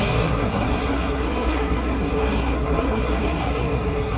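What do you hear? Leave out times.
Suzuki 175 hp four-stroke outboard on a Sea Fox 236 walkaround boat running over wind and water noise.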